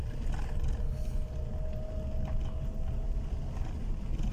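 In-cabin noise of a car rolling slowly over an unpaved, stripped road surface: a steady low rumble of engine and tyres. A faint steady whine sounds for a couple of seconds in the middle.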